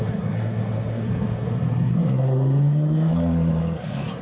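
Scania truck engine heard from inside the cab, pulling away and accelerating, its note rising. About three seconds in there is a short hiss and the engine note dips briefly, as at a gear change, then it pulls and rises again.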